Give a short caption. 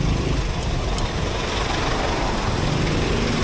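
Dense city traffic heard up close among cars, motorcycles and jeepneys, with engines running and idling nearby.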